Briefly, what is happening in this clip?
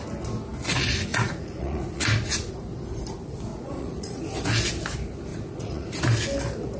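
Small kitchen knife cutting tomatoes on a wooden cutting board: irregular soft taps of the blade meeting the board, with the wet cut pieces being handled.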